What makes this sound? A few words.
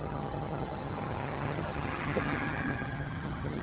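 diesel locomotive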